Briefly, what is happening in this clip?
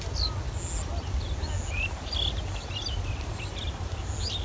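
Birds chirping: many short, quick calls come and go irregularly over a faint, steady low rumble.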